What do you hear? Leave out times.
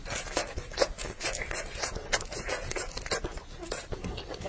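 Close-up eating sounds: a person chewing and biting food, with many quick irregular clicks and wet mouth noises.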